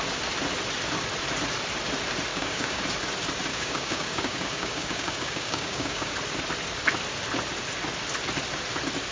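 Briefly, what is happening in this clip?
Steady rain falling.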